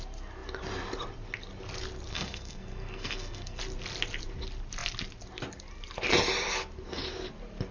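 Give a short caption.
Close-miked wet chewing and biting as a mouthful of chicken curry and rice is eaten by hand.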